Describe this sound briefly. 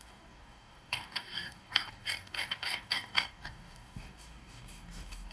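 Aluminium tube sections of a survival stick knocking and being screwed together.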